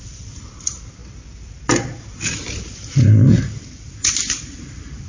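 Adhesive tape being peeled and torn off the freshly cut end of a stainless-steel braided AN4 hose, in a few short rips, about one and a half seconds in and again near the end. A short low hum comes in between.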